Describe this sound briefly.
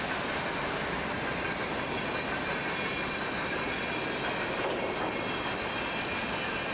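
Freight cars of a long train rolling past at speed: steady rumble and clatter of steel wheels on the rails, with a thin high wheel squeal running through it.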